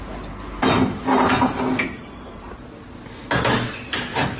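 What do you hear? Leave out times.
Crockery being put away on shelves.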